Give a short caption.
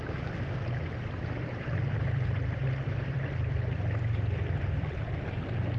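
Shallow rocky creek flowing steadily over stones, a continuous rushing wash.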